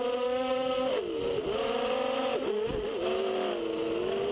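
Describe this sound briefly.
FPV quadcopter's brushless motors and propellers whining, recorded on board, the pitch rising and falling with the throttle and dipping sharply several times, over a steady rush of air.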